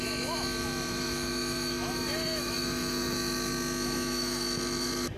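Steady electrical hum with a high buzz on the recording. It starts and stops abruptly with the shot, and a few faint sounds are barely audible underneath.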